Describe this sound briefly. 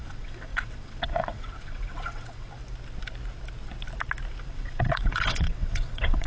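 Muffled underwater sound picked up by a submerged camera.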